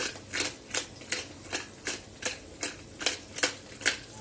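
Black pepper being ground in a handheld pepper mill over a pan: a steady run of short, dry crunching twists, about three a second.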